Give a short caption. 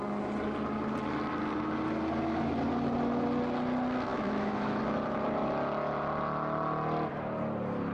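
The 572-cubic-inch (9.4-litre) V8 of a 1970 Dodge Challenger T/A race car at full throttle, its pitch climbing steadily as it accelerates.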